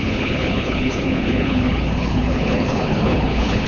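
Motorcycle engines idling steadily.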